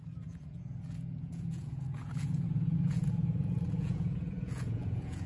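An engine running with a low, steady rumble that grows louder about two seconds in, with light crunching and rustling of footsteps over dry stalks.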